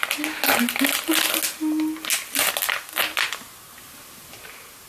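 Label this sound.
packet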